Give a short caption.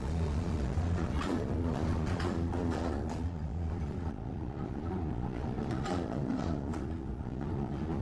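Forge-shop machinery noise.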